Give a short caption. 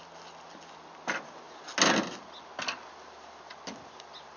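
A series of knocks and clanks.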